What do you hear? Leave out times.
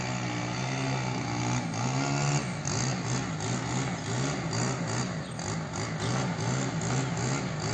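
DE6400 diesel-electric shunting locomotive running light at slow speed, its diesel engine running steadily.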